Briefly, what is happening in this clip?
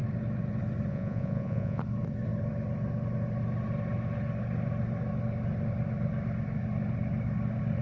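Diesel engines of two CSX locomotives running steadily as a coal train approaches.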